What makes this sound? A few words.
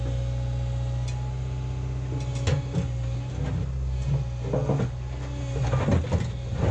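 excavator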